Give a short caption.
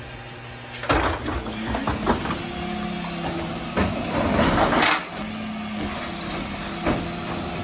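Dennis Elite 6 bin lorry running with a steady mechanical hum while its Terberg bin lifters raise and tip blue wheelie bins of mixed recycling. Bins knock against the lifter and loose recycling clatters into the hopper in several separate bouts.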